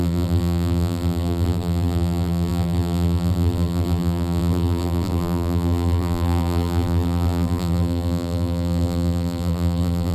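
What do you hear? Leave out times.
Motorcycle engine running steadily at highway cruising speed, mixed with heavy wind rush over the microphone.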